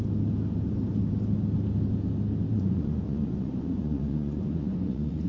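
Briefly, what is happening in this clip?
Cabin noise of a Beechcraft 1900D twin turboprop climbing after takeoff.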